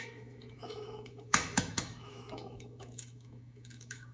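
An egg being cracked and its shell pulled apart by hand: three sharp taps close together about one and a half seconds in, then a few light clicks of the shell, over a low steady hum.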